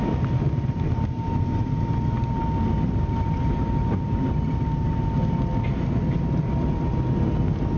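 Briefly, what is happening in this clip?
Cabin noise of a McDonnell Douglas MD-88 landing: a steady rush of air and the rear-mounted JT8D turbofans.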